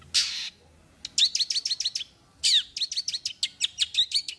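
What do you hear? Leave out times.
Long-tailed shrike singing: fast runs of sharp chirps and trills.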